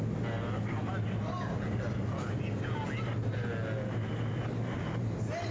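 Steady low hum of a ship's machinery running on deck, with voices of people talking over it.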